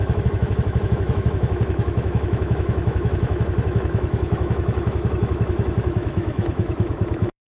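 Vehicle engine idling with a fast, even pulse, cutting off suddenly near the end.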